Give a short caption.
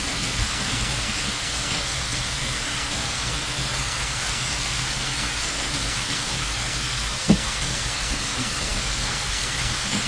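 A steady hiss throughout, with two sharp knocks of a knife against a cutting board while sashimi is sliced.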